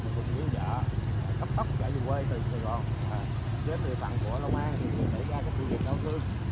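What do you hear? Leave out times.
Motorbike engines running steadily at low speed, with voices talking indistinctly over them throughout.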